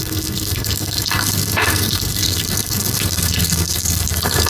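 Melted butter sizzling with a fine, steady crackle in an electric pressure cooker's inner pot as cinnamon sticks, star anise and cloves fry in it, with a few sharper pops, the loudest about one and a half seconds in. A low steady hum runs underneath.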